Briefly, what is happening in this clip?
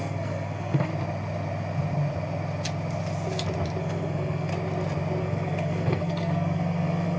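Steady low room hum with a few faint clicks and light rustles of trading cards being slid into plastic penny sleeves and handled.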